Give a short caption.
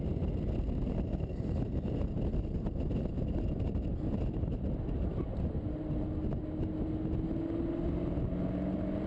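Loud, steady wind and road rush on an outside-mounted camera on an Acura TL Type-S at track speed, with the car's V6 engine running underneath.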